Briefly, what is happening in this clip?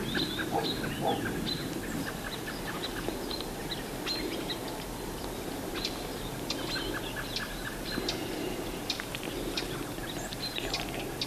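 Small songbirds chirping: many short, high calls scattered irregularly throughout, over a steady low background noise.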